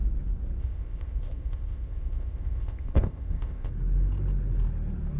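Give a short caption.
Safari four-by-four driving slowly on a dirt track: a steady low engine and road rumble.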